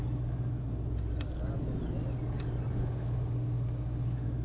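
Sportfishing boat's engine running with a steady low drone, with a few sharp clicks on top.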